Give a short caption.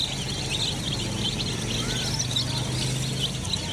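A flock of young chicks peeping nonstop, many short high cheeps overlapping, over a steady low hum.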